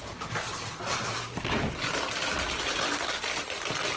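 Food packaging crinkling as it is handled, in a few short rustles.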